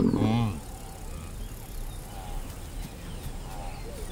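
A lion gives one short, low growl in the first second, followed by faint background sound.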